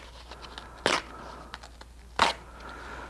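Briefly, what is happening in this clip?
Tear-away stabilizer being ripped by hand off the back of stitched fabric.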